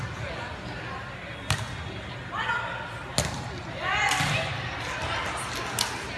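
Hands striking a volleyball: three sharp slaps about one and a half to two seconds apart, ringing in a large hall. Players' voices call out between the hits.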